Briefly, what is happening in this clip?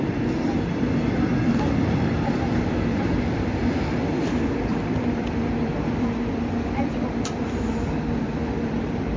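Israel Railways passenger train rolling slowly past close by along the platform.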